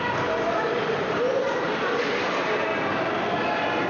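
Spectators' voices and calls during youth ice hockey play, with one voice calling out louder about one and a half seconds in. Short sharp scrapes and clacks of skates and sticks on the ice are heard a few times.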